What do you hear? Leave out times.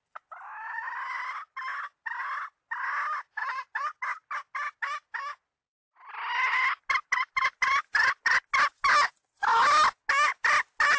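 Junglefowl hen calling in repeated cackling bouts.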